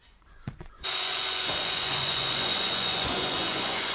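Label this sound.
drill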